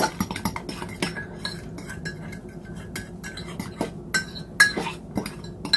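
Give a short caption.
Metal fork clinking and scraping against a ceramic mug while stirring a thick batter, with scattered knocks of utensils on a table.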